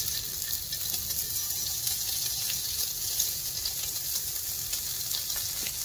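Hot oil on a nonstick tawa sizzling steadily as halved hard-boiled eggs are laid into it one by one, with scattered small crackles.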